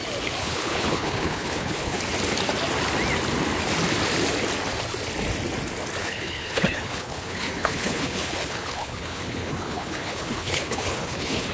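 Small choppy waves of the Chesapeake Bay washing and lapping around shoreline rocks and the shallows, a steady wash. Two sharp knocks close together about seven seconds in.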